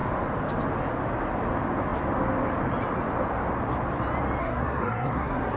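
Outdoor ambience: a steady low rumble with faint, high, short bird chirps repeating in the second half.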